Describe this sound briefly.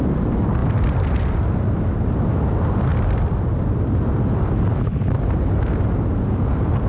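Heavy wind buffeting the microphone of a camera on a BMW R1250RT motorcycle riding at highway speed in gusty wind.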